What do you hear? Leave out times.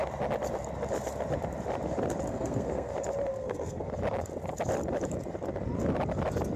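John Deere 6420's four-cylinder turbo diesel running under load as the tractor pulls a Kverneland LD 85 plough through the soil, with wind buffeting the microphone.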